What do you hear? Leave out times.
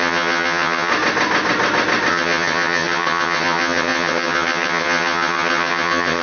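An engine runs steadily with a fast even pulsing, driving the hydraulics of a homemade tractor backhoe as its swing bracket is moved.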